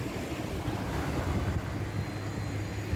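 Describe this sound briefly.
Road traffic on a city avenue: a steady rumble of passing cars.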